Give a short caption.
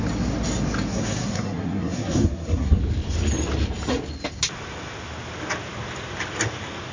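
Heavy dump truck's diesel engine running, a low rumble heard from inside the cab.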